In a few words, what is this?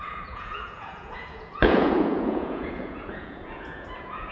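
hound pack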